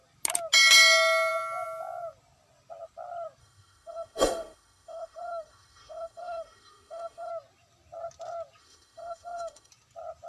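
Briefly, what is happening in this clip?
A dove cooing: a long, steady series of short coos in pairs and small groups.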